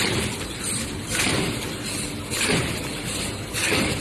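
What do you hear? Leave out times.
Square paper cup forming machine running through its cycle.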